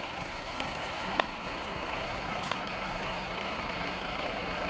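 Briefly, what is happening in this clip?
Fire-fighting pump engine running steadily under load.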